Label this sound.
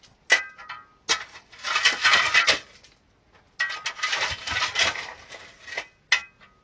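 masonry work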